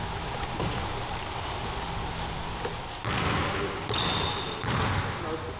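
A basketball bouncing on a hardwood gym floor, echoing in the hall. There is a light bounce about half a second in, then three loud bounces a little under a second apart near the end.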